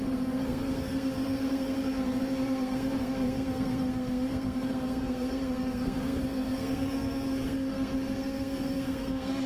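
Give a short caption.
3DR Iris+ quadcopter's electric motors and propellers humming steadily in flight, heard close up from the camera on the drone.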